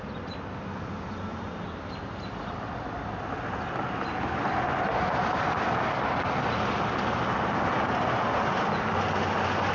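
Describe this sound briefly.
Road traffic passing.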